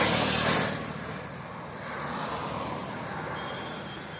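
Road traffic passing: a steady rush of tyre and engine noise that drops off about a second in and then continues more quietly.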